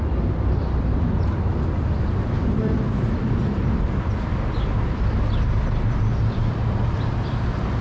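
Downtown city street ambience: a steady low rumble of traffic.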